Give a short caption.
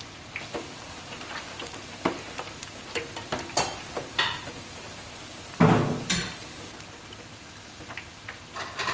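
Falafel deep-frying in a steel fryer of hot oil.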